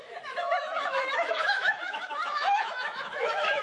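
A group of people laughing together, several voices overlapping.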